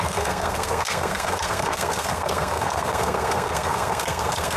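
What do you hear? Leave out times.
Wood fire in a fireplace crackling: a steady soft hiss and low rumble with frequent sharp pops and snaps at irregular intervals.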